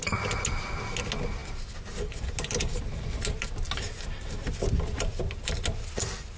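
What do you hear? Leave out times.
Irregular small clicks, taps and rattles of hands handling a metal pull-down faucet hose weight on its braided hose and fitting its screw.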